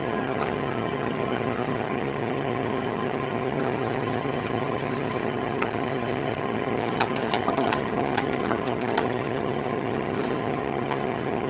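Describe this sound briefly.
Rail motor car's engine running steadily with a constant drone, while its crane unloads. A few metallic clanks and knocks are scattered through it.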